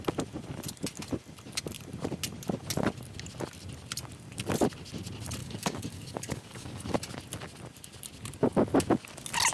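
A new motorcycle front tire being worked over the wheel rim to mount it on its inner tube: irregular knocks, clanks and scraping as the rubber bead is forced onto the rim, with a short squeak near the end.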